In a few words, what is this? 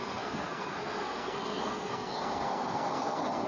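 freight train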